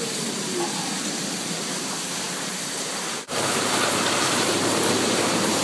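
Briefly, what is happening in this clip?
Hot carnauba wax solution gushing and splashing down in a foamy cascade from an NS Bubblizer applicator in a car-wash tunnel.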